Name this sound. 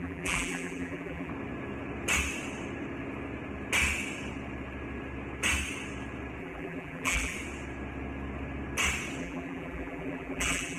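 barbell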